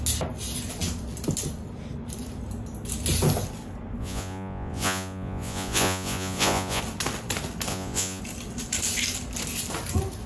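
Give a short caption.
Irregular light taps, clicks and rustles of house cats jumping down and playing on a laminate floor.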